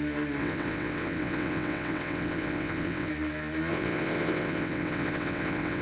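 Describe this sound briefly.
Homemade quadcopter's electric motors and unbalanced propellers buzzing in flight, heard up close from a camera on the airframe.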